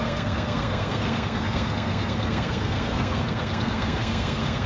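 Small open-carriage toy train running steadily along, its engine and wheels making a continuous low hum with a faint fast ticking over it.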